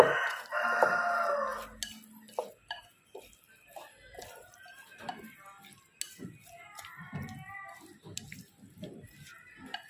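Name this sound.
rooster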